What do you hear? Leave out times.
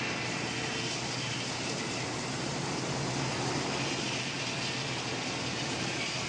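Industrial wood chipper line and a wheel loader's diesel engine running together as a loud, steady machine din with a low hum underneath, while scrap wood is fed to the chipper.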